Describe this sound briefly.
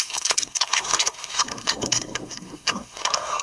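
Small plastic clicks and rattles of a wiring-harness connector and its loose wires being worked into the socket at the back of a car's climate control panel.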